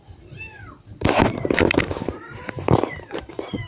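Domestic cat giving a short meow, then a run of brief falling calls near the end. Loud knocks and rubbing from the phone being handled against the cat come about a second in and again later, and are the loudest sounds.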